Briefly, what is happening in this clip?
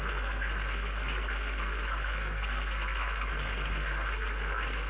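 Steady hiss with a low electrical hum from a security camera's microphone, unchanging throughout, with no animal calls or knocks standing out.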